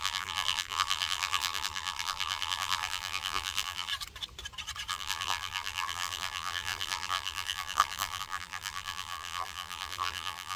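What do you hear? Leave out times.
Wooden spork beating eggs in a small metal cup.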